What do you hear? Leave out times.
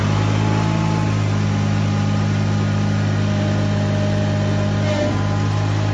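Ventrac compact tractor's engine running steadily at low speed.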